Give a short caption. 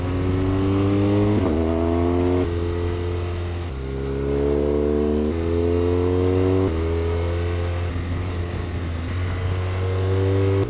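BMW R1200GS flat-twin engine under hard riding, its note climbing in pitch again and again and dropping back sharply at each gear change or roll-off, with steady wind noise underneath.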